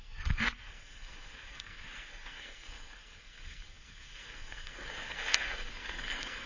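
Snowboard sliding and scraping over packed snow, with wind rumbling on the microphone; the scraping hiss grows louder in the second half. A sharp thump about half a second in.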